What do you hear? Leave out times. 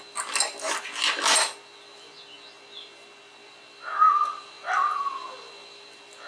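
Handling noise on a workbench.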